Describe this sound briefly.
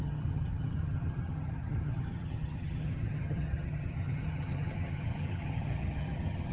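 Wind buffeting the phone's microphone: a heavy, fluctuating rumble.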